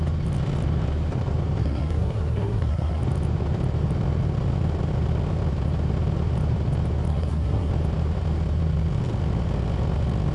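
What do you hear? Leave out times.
Small tractor's engine running steadily under load while plowing snow, a low, even drone.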